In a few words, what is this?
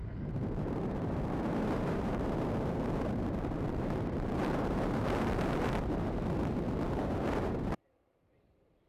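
wind noise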